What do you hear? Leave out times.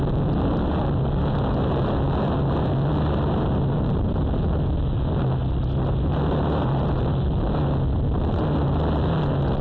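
Motor and propeller drone of a radio-controlled model aircraft, picked up by its onboard camera, with wind rushing over the microphone.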